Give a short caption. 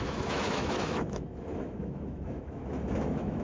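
A vehicle driving up a dirt and gravel road, its tyres and running gear rumbling under a rush of wind noise.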